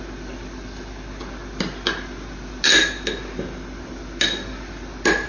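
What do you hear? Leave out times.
Metal teaspoon clinking against a small glass tumbler while pressing a butter-biscuit crumb base down into it. About nine irregular clinks, each with a brief glassy ring.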